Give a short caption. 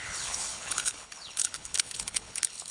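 Close-up eating sounds.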